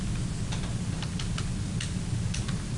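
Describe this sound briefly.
Computer keyboard keys tapped in a quick, irregular run of clicks as a six-digit number is typed in, over a steady low hum.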